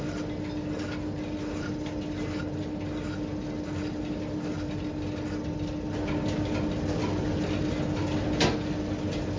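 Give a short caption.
Metal-turning lathe running, boring out the brazed repair in a bearing bore.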